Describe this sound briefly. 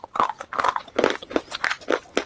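Close-up crunching bites and chewing of dry grey clay shale bars: a dense run of sharp, brittle crunches, one bite after another.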